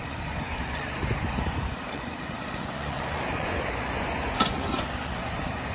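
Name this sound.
excavator engine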